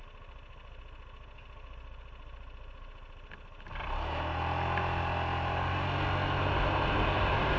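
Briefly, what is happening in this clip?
Motorcycle engine idling quietly.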